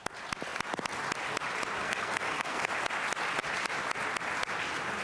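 Large room full of people applauding, many hands clapping together. The clapping starts at once and holds steady throughout.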